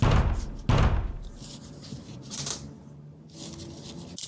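Hands handling a plastic L.O.L. Surprise ball: two sharp knocks with a deep thud, about half a second apart, near the start, a light click around two and a half seconds in, then a short burst of plastic crinkling near the end.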